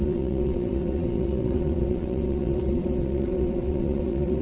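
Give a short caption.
Airbus A321neo's turbofan engines at idle, heard inside the cabin as a steady drone with a constant hum while the airliner starts to taxi.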